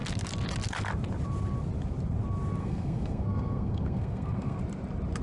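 A vehicle's reversing alarm beeping about once a second, each beep short and steady in pitch, over a low steady engine rumble. A brief rustle near the start.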